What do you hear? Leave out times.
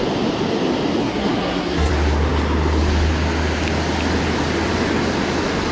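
Steady rush of creek water running over shallow riffles below a dam spillway.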